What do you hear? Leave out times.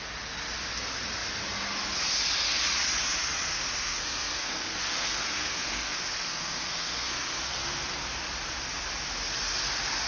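Steady hiss of rain and car tyres on a wet road, swelling several times as cars pass.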